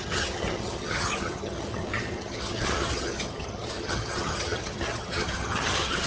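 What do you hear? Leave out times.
Knife strokes and tearing as a calf's hide is cut and pulled away from the carcass, a run of short wet-sounding scrapes.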